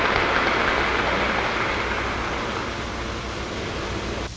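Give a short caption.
Large audience applauding, a dense patter of clapping that slowly dies away.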